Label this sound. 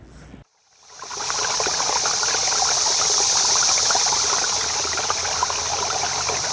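stream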